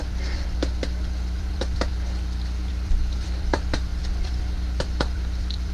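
Scattered light clicks, many in close pairs, over a steady low hum.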